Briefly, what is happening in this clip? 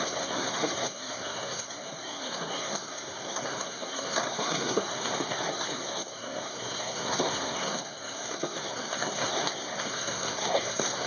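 Hail and heavy rain pouring down steadily in a thunderstorm: a dense hiss packed with countless small hits.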